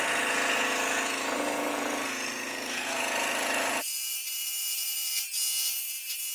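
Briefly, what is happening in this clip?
Scroll saw running and cutting wood, a steady mechanical buzz with the rasp of the reciprocating blade.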